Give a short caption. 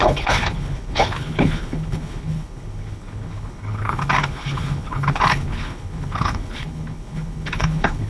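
Scissors cutting through scrapbook paper: several runs of quick, crisp snips with short pauses between them.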